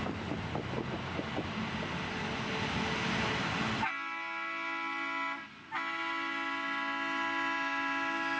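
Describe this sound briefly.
Track maintenance machines rolling past on the rails, engine and wheel noise.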